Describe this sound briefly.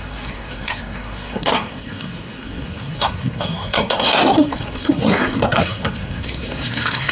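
Spring water running and splashing from a hollow-log spout, louder for long stretches as it pours into a vessel.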